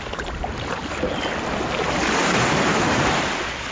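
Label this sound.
waves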